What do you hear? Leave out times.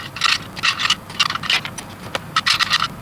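Small plastic model-kit parts clicking and scraping as they are handled.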